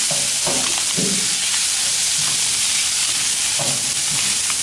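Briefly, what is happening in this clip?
Broccoli, onion and sausages sizzling on a hot steel flat-top griddle, a steady hiss.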